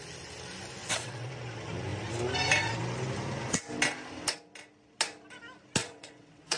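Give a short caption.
Metal being struck with a hammer.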